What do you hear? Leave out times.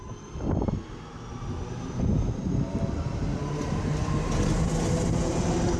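Class 323 electric multiple unit pulling away past the platform, its traction motors giving a faint whine that rises in pitch as it gathers speed, over the rumble of the wheels on the rails and growing louder.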